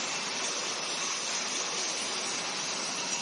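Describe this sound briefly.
Angle grinder grinding a bent steel-tube frame: a steady hiss with a faint high whine that wavers now and then.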